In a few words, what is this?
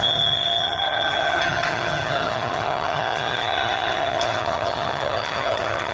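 referee whistle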